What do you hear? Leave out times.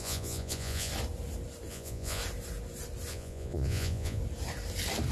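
Blue paper shop towel rubbing across the freshly lapped cylinder head face of a Kawasaki FH721D engine in short, faint strokes, wiping off the lapping residue.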